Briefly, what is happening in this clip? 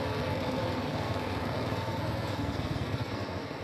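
A vehicle's engine idling steadily, a low even hum.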